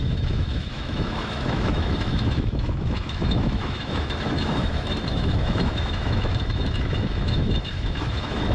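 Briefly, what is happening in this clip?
Steady rumbling wind and water noise aboard a racing sailboat under way.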